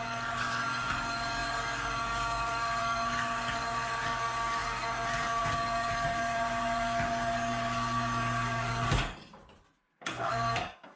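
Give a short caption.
Electric winch motor on a snowmobile storage lift, hoisting the lift arms.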